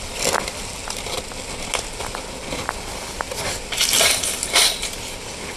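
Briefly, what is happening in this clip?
Handling noise from a brass grommet and stiff canvas tarp fabric worked by hand: a few small sharp clicks.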